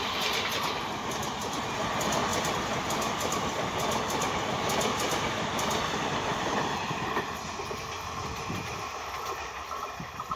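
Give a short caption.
Diesel-hauled Indian Railways passenger train of ICF coaches passing at speed, its wheels clattering over the rail joints in a steady rush.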